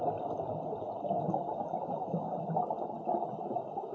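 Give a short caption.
Muffled underwater water noise picked up by a submerged camera: a steady low rushing and gurgling that swells and eases slowly.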